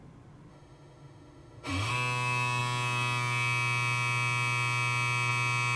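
Braun Series 5 electric shaver buzzing as it runs in its cleaning station during the automatic cleaning cycle. It switches on abruptly about one and a half seconds in, comes up to speed briefly, then holds a steady pitch.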